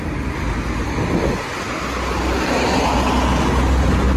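Street traffic: a motor vehicle's low engine rumble that comes in about halfway through and grows louder.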